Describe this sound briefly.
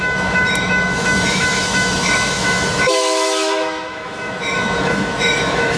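A diesel freight locomotive's multi-chime air horn blows four blasts, long, long, short, long: the standard warning for a grade crossing.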